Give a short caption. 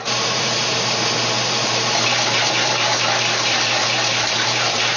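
Overcapping machine with its cap loader running on a container conveyor line.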